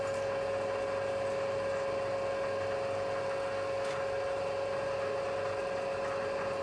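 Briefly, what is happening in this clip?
Small clicks and taps of plastic model parts being handled and fitted, with a couple of louder knocks.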